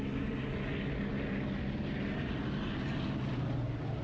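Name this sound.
motorboat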